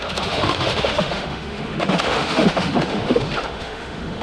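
A hooked bonito thrashing at the water's surface, making irregular splashes as it is drawn up by the leader.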